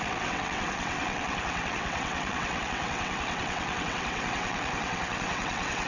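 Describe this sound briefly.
Truck-mounted rice mill running steadily: its diesel engine driving the huller and polisher, with a fast low engine beat under a continuous whirring hiss from the milling machinery.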